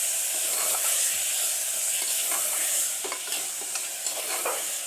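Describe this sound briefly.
Masala with freshly added curd sizzling in a pressure cooker while a steel spoon stirs it, scraping and clicking against the pot.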